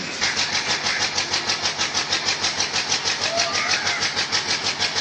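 An engine running steadily with an even, rapid pulse of about six beats a second, starting about half a second in.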